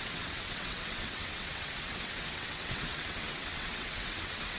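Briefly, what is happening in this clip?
Seljalandsfoss waterfall pouring close by: a steady, even hiss of falling water and spray, with a low rumble underneath.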